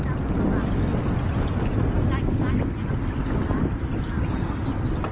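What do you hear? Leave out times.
Wind buffeting the microphone, a steady low rumble throughout, over the faint wash of small waves at the shoreline.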